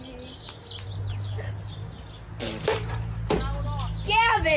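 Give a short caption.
Wiffle ball impact.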